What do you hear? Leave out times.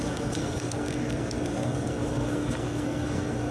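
Steady background hum with a constant low tone and a fainter higher one, with a few faint ticks and taps of trading cards being handled and set down on a tabletop.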